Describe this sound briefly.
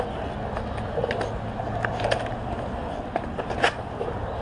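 Skateboard wheels rolling over a concrete bowl with a steady rumble and scattered sharp clicks.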